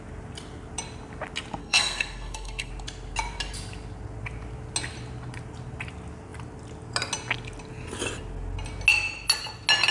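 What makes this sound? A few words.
cutlery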